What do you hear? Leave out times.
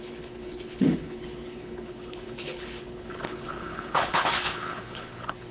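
Rustles and small knocks of hands playing with a kitten that chews at the fingers.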